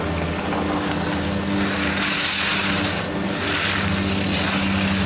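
Skis carving on hard-packed snow: a series of hissing swooshes as the racer turns through the gates, over a steady low hum. A single sharp tap near the end.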